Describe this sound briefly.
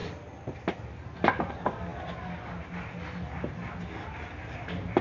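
Pine boards knocking and tapping against each other as they are handled and fitted into a right-angled joint. There are a handful of short, sharp knocks.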